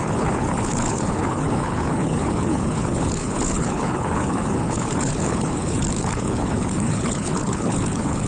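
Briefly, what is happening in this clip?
Motorcycle running steadily at riding speed, mixed with wind noise on the microphone.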